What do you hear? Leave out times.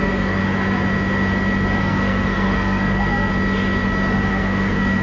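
Steady low hum with even hiss and a faint high whine: background room tone.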